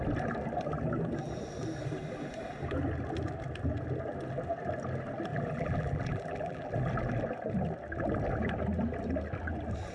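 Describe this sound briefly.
Scuba regulator breathing heard through an underwater camera.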